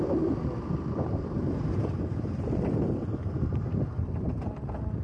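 Wind buffeting the microphone on a moving motorcycle, a rough, gusty rumble, with the bike's engine running underneath.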